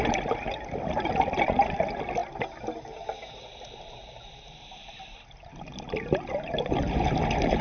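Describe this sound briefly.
Scuba diver's breathing through a regulator, heard underwater.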